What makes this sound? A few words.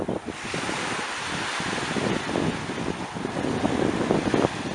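ocean waves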